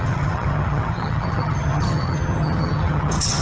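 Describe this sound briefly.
Woodland ambience: a steady low background rush.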